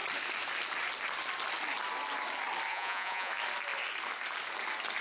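Audience applauding steadily, with many hands clapping at once.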